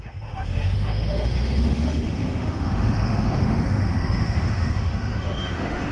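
Road vehicle engines running steadily with a low rumble, mixed with faint voices.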